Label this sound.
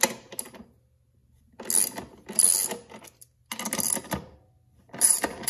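ratchet wrench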